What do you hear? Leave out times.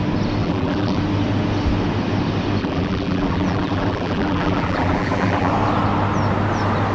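Steady room ambience: a constant low hum under an even wash of noise, with faint short high chirps scattered through it.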